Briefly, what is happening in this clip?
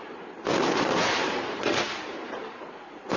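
Consumer multi-shot firework cake firing volleys of aerial shells.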